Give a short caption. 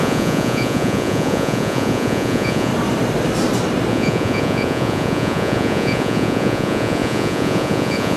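A few faint short beeps while the touch screen is tapped.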